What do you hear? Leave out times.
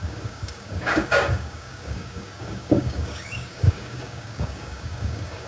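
Ghee sizzling faintly around the edge of a corn-flour roti on a hot tawa.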